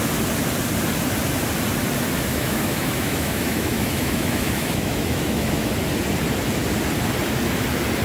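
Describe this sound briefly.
Waterfall in heavy flow: white water pouring through a rocky gorge with a loud, steady rush.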